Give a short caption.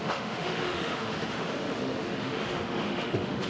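Steady mechanical rumble with a low hum and scattered small clicks.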